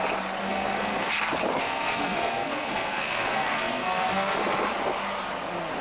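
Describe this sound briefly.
Rally car engines revving hard and changing gear as saloon cars race past, the pitch climbing and dropping back again and again. A few sharp cracks cut through.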